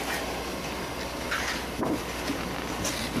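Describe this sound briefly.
Papers, envelopes and a scrapbook being handled in a wooden cedar chest: scattered paper rustles and soft knocks.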